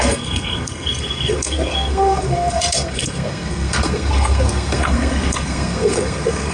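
Close-up eating sounds: chewing and lip-smacking from eating mutton curry and rice by hand, heard as scattered small wet clicks and squishes.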